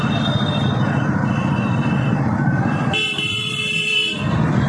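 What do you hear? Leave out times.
A procession of motorcycles riding past with engines running.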